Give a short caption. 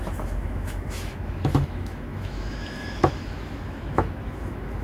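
Small stones set down one at a time on a paper stencil lying on a painting board.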